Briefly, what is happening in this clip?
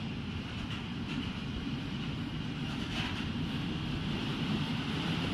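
Freight train of loaded double-deck car-carrier wagons rolling past at speed.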